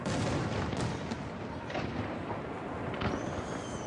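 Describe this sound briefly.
Aerial firework shells bursting over the sea, about five sharp booms with echoing tails from the surrounding mountains.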